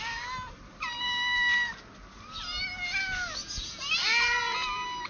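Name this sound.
cat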